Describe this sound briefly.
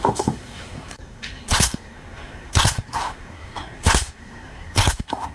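Pneumatic nail gun firing nails into pallet wood.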